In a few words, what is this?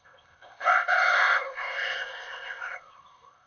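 rooster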